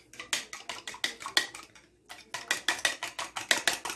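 Fork whisking eggs in a bowl: rapid clicking strokes against the bowl, breaking off briefly about two seconds in and then going on faster.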